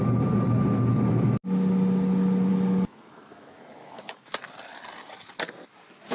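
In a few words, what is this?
skateboard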